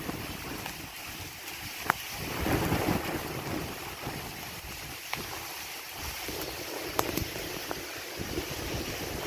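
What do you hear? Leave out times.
Gusty storm wind buffeting the microphone over a steady hiss, with a few faint sharp ticks.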